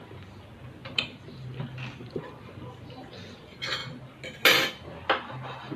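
Utensils and a dinner plate clinking while eating: a few sharp, scattered clinks and one louder, slightly longer scrape about three-quarters of the way through.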